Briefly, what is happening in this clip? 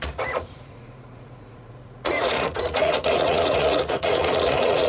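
Silhouette Cameo 4 cutting machine running a cut with its automatic blade. A quick run of sharp clicks comes first.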